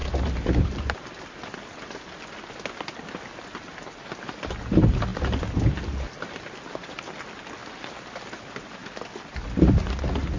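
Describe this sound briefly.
Steady rain hiss.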